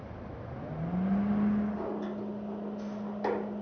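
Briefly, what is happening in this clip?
A small electric motor running in the shop.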